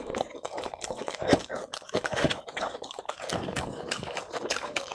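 Close-up eating sounds: brown bread torn by hand and dipped in chicken kosha, then chewed. The sounds are faint, irregular small crunches and mouth clicks.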